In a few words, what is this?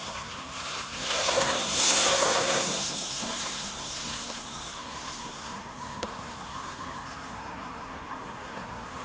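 outdoor ambience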